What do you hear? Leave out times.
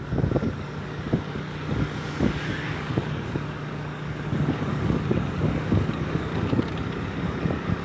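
Motorbike engine running while under way.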